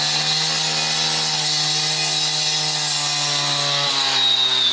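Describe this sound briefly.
Stihl TS 400 two-stroke cut-off saw running unevenly just after starting.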